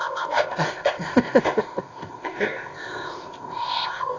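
A cat meowing while being petted: one long drawn-out meow at the start, then a shorter meow that rises and falls near the end. A person laughs in between.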